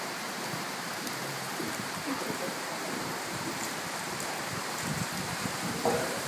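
Horse cantering on the soft sand footing of an indoor arena: dull, irregular hoofbeats under a steady rushing hiss, with a short, sharper sound about six seconds in as the horse takes a jump.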